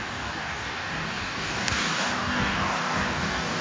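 Outdoor background noise of road traffic: a low, steady rumble that grows slightly louder.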